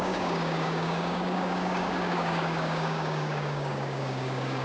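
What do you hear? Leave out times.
2017 Kawasaki SX-R 1500 stand-up jet ski's four-stroke four-cylinder engine and jet pump running at a steady cruising speed, with water rushing under the hull.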